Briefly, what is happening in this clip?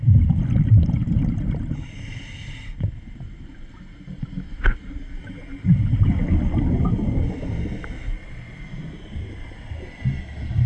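Scuba diver breathing through a regulator underwater.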